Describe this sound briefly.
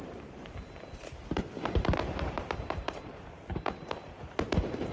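Fireworks display: many sharp bangs going off in quick, uneven clusters, with no let-up between the clusters.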